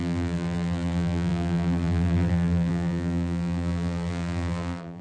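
A motor vehicle engine running steadily, cutting off suddenly near the end.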